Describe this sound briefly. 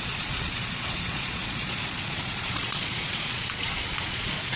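Steady high hiss.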